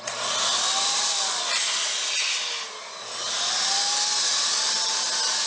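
Wagner Flexio 590 electric paint sprayer running and spraying polyacrylic in a test spray: a steady rush of air with a faint motor whine. The sound dips briefly about three seconds in, then the whine rises again and holds.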